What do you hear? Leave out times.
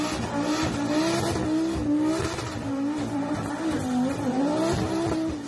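Five-cylinder engine swapped into a Toyota Supra, revved hard again and again.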